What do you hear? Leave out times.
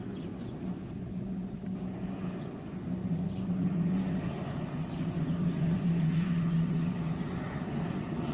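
Twin-turboprop airliner on final approach to land, its engines and propellers droning with a steady low hum.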